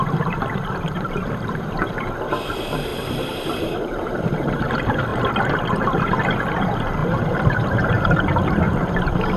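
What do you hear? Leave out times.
Scuba breathing heard underwater.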